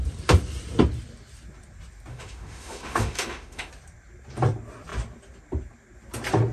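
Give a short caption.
Packaging being handled while an RC truck is unboxed: cardboard box and plastic wrap rustling and scraping, with irregular knocks.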